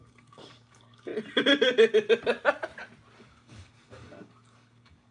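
A boy laughing in a quick burst of pulsed laughs, starting just over a second in and lasting about a second and a half. A faint steady hum runs underneath.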